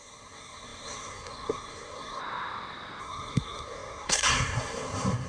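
A single sharp crack from a .22 LR rifle shot about four seconds in, followed by about a second of fading rushing noise as the hit paint can flares into fire. Two faint clicks come earlier.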